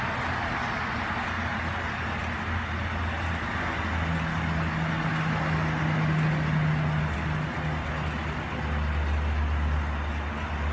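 Chevrolet Silverado 1500 pickup's engine idling: a steady low hum over a rushing background, growing louder near the end.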